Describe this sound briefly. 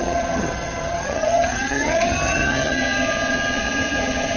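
Brushless DC motor spinning on a freshly repaired 72 V 1000 W controller, making a steady whine. The whine rises in pitch as the throttle is opened, holds.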